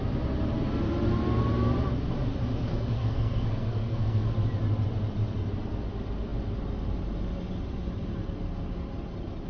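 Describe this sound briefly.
Interior sound of a 1992 Mercedes-Benz O405 city bus under way: its OM447h diesel engine running.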